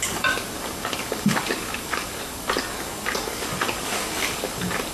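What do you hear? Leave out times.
Chewing a mouthful of soft giant fusilli pasta in a thick sauce: faint, irregular wet mouth clicks and smacks.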